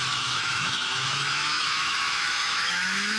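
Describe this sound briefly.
Indy Sport 340 snowmobile's two-stroke engine running under way on a trail, its pitch rising and falling several times with the throttle, over a steady hiss of wind and track noise.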